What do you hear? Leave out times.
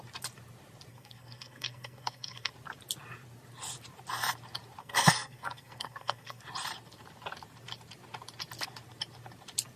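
Close-up eating sounds of braised chicken with thick udon noodles: rapid, wet clicks of chewing throughout.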